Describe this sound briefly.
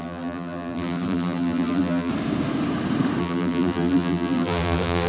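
Waterfall cascades, water rushing in a steady noise.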